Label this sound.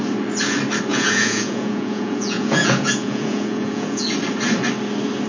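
sewer camera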